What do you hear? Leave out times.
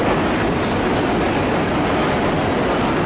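Large crowd of voices shouting together, a dense, loud mass of sound with no clear words.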